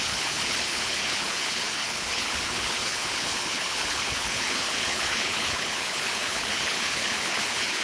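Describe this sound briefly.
Very heavy rain pouring down in a windstorm: a steady, loud hiss that does not let up.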